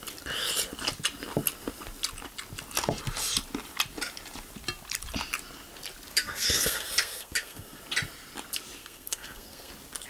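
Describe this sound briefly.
Close-miked eating of a chicken drumstick and yellow rice with the hands: wet chewing with many sharp mouth clicks and smacks, and now and then fingers working rice on a steel plate.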